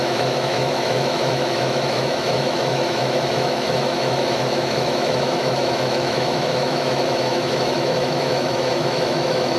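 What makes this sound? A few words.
engine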